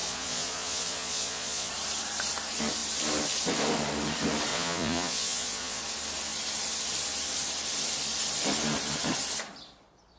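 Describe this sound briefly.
Kärcher electric pressure washer running, with the steady hum of its pump motor under the loud hiss of the water jet spraying onto patio slabs.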